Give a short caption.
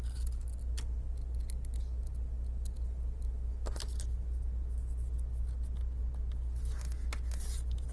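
Light clicks, taps and a brief scrape from a small screwdriver and laptop parts being handled inside an open laptop, over a steady low hum.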